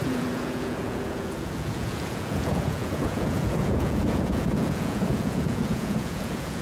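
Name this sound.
thunderstorm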